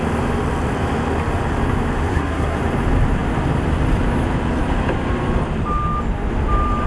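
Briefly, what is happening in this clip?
Heavy diesel earthmoving machinery running steadily.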